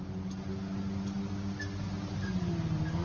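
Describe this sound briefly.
A motor vehicle's engine running steadily and growing louder as it approaches.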